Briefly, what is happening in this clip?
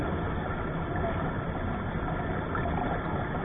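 Steady rush of a shallow rocky stream running over boulders.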